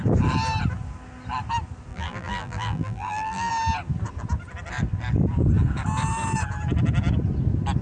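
A flock of domestic geese honking, calls coming one after another and overlapping, with longer drawn-out honks about three and a half and six and a half seconds in.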